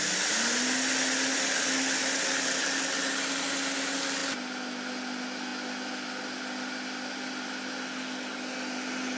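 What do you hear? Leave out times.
Oster Versa 1400-watt blender spinning up at mid speed and milling dry rice into flour, the motor's whine rising quickly to a steady pitch over a loud grinding hiss of the grains.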